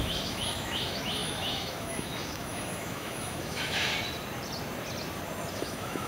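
Birds calling faintly in the background: a quick run of about six short, high repeated notes in the first two seconds, then scattered high calls over a faint hiss.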